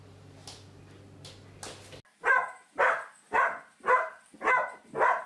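A dog barking in a steady run of about seven loud barks, roughly two a second, starting about two and a half seconds in. A few faint ticks come before the barking.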